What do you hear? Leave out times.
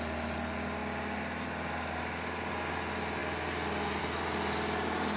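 Fiat 666 tractor's diesel engine running steadily under load while driving a trailed Mengele maize chopper cutting maize for silage. The sound grows steadily louder as the machine approaches.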